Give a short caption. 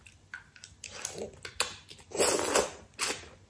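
Close-miked eating of seafood ramen.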